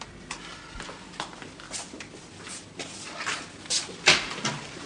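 Footsteps and light knocks on a hard floor, about eight at uneven spacing.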